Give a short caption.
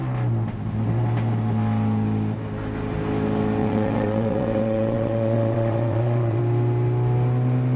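Acura Integra's K20/K24 four-cylinder, heard from inside the cabin, run hard at full throttle through the gears.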